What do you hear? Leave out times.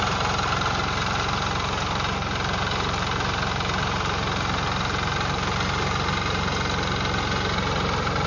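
Engine of a walk-behind mini tiller running steadily while it drives a paddy reaper attachment cutting rice.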